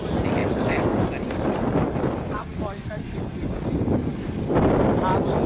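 Wind rumbling on the microphone during a ride in a moving vehicle, with short bits of talking over it.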